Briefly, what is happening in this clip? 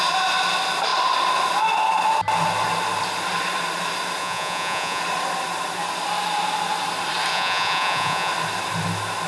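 Ice hockey play in an indoor rink: skate blades scraping on the ice and sticks working the puck.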